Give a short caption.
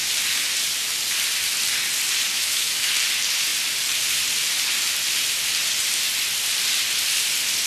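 Rain falling steadily onto the wet stone paving and puddles of a cloister courtyard: an even hiss with no let-up.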